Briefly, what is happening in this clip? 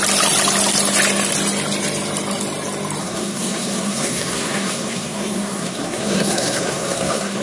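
Water from a homemade bell-shaped fountain nozzle splashing onto the pond surface, surging louder several times as the spray changes shape. Under it runs the steady hum of the 775 motor pump.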